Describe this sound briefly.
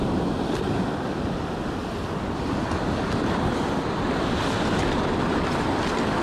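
Ocean surf breaking and washing up a sandy beach, with wind buffeting the microphone.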